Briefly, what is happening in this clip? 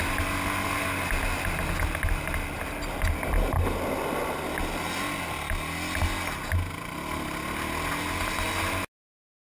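ATV engine running under a rising and falling throttle, heard from on board the quad, with frequent sharp knocks and clatters over the rumble.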